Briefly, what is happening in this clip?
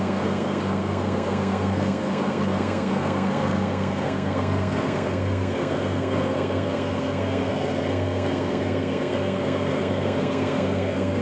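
Chiller machinery running with a loud, steady drone and low hum.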